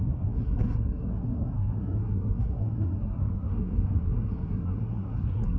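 Chinese diesel heater burning waste oil, running with a steady low rumble from its exhaust and a faint high whine above it. A single click about a second in.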